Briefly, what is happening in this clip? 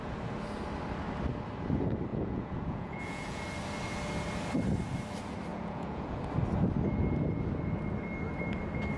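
City street traffic with wind gusting on the microphone, rising and falling in irregular surges.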